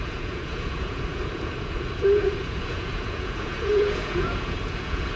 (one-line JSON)
{"title": "Mexico - Elephant seals ...", "date": "2005-03-28 10:00:00", "description": "San Benitos Oeste Island ... Isla San Benito ... elephant seal mothers and pups loafing on rocky inlet ... handling noises and breaks ... Telinga ProDAT 5 to Sony Minidisk ... sunny warm clear morning ...", "latitude": "28.29", "longitude": "-115.54", "altitude": "11", "timezone": "America/Tijuana"}